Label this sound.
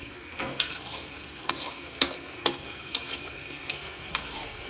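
wok stirring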